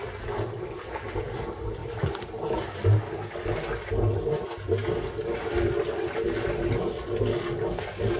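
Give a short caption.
Wet exhaust of a Volvo Penta D3 110 hp five-cylinder diesel idling, burbling and splashing its cooling water out of the hull outlet at the waterline.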